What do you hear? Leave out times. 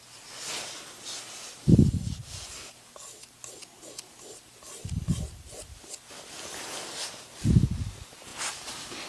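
Fingers rubbing and smoothing a wet water-slide decal film down onto a gessoed wooden cradled panel, a soft rubbing sound.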